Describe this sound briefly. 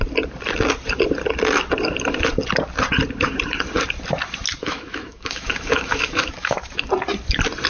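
Close-miked biting and chewing of a chilled peach stuffed with whipped cream and Nutella: juicy chewing with many small, irregular crunchy clicks.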